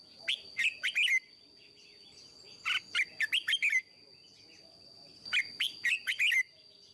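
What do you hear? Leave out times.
Red-whiskered bulbul singing.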